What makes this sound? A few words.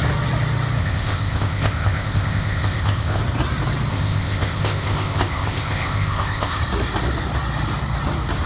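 freight train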